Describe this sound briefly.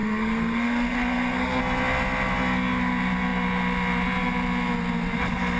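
Honda CBR1000RR's inline-four engine running hard at high revs at speed on a track, heard close from the fuel tank. The engine pitch eases and climbs again several times through the corners.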